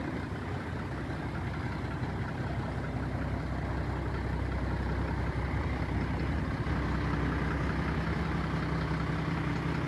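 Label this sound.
truck engine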